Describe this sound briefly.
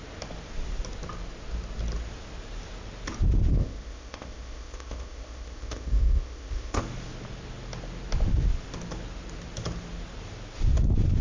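Computer keyboard typing: faint, scattered key clicks, with a few soft low thumps among them.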